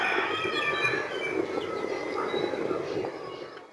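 Small birds chirping faintly in the background over a low, steady bubbling hiss from a pot of biryani gravy simmering. The sound slowly fades toward the end.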